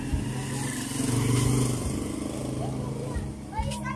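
Motorcycle engine of a tricycle running on the road, heard from inside the sidecar as a steady low hum that grows a little louder about a second in.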